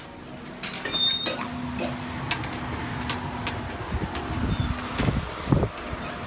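Handheld phone-microphone sounds of someone walking out of a shop into a parking lot: scattered knocks and clicks over a steady low hum, with low rumbles on the microphone from about four seconds in.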